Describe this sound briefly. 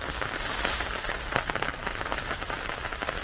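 Steady rain falling on a surface: an even hiss dotted with many small, sharp drop hits, swelling briefly a few times.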